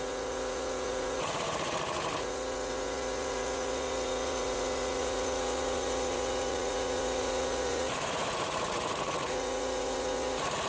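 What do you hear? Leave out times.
Impact wrench hammering without a break, driving the forcing screw of a two-jaw puller to draw a stuck bearing race off a wheel hub.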